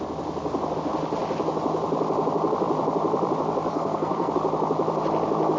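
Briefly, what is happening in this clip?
Helicopter engine and rotor running, a rapid, even beat that slowly grows louder.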